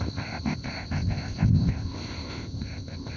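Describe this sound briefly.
Steady, high-pitched drone of insects.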